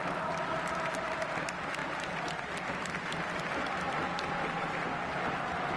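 Large stadium crowd applauding: a dense patter of hand claps over steady crowd noise.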